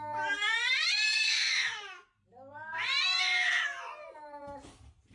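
Orange tabby cat yowling at another cat it is facing off with: two long drawn-out yowls, each rising then falling in pitch, with a short break between them.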